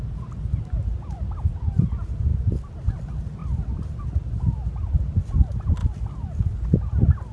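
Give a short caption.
A flock of wild turkeys calling softly to one another, many short clucks with quick pitch slides, over a low steady rumble.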